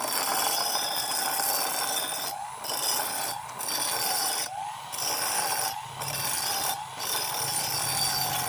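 Bench grinder running with a motorcycle steering stem pressed against its wheel, steel grinding steadily as the stem is ground down to size in place of lathe turning. The grinding breaks off briefly about once a second as the part is turned against the wheel.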